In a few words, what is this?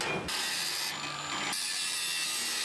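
angle grinder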